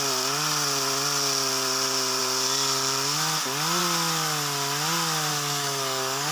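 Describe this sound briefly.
Two-stroke Stihl chainsaw ripping lengthwise through a very hard log, its engine pitch wavering up and down as the chain bogs under load and picks up again.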